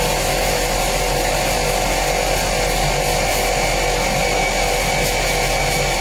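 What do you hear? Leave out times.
Power sander running steadily on the bilge surface.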